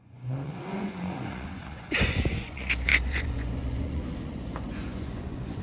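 Chrysler 300C's 5.7 Hemi V8 engine revving up and back down about a second in, a short rush of noise near two seconds, then running with a steady low rumble as the car pulls up.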